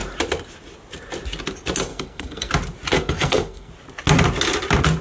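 Scattered small plastic clicks and knocks from a Dell Inspiron Mini 10 netbook's motherboard being pried and worked loose from its plastic chassis, with a louder, busier run of clicks about four seconds in.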